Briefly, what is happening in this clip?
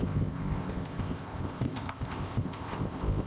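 Wind buffeting the microphone of a moving handlebar-mounted GoPro Hero 2 on a bicycle: a loud, steady rumble.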